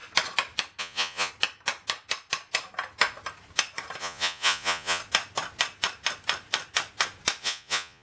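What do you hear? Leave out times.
Pointed chipping hammer striking a fresh stick-weld bead on a steel bracket held in a vise, knocking off slag.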